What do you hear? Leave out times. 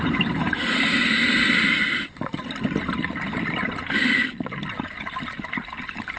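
Scuba diver breathing through a regulator underwater.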